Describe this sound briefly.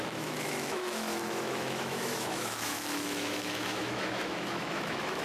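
Supermodified race cars' V8 engines running hard at racing speed, their pitch rising and falling as cars pass close by again and again.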